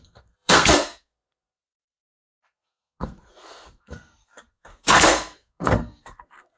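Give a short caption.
Loud sharp bangs on wood, six of them in loose pairs, with fainter knocks and clatter between: the timber benchwork frame being nailed or hammered together.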